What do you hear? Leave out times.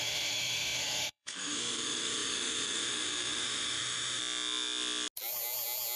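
Electric shaver buzz put through audio-editing effects, heard as a string of separately altered versions with short gaps between them.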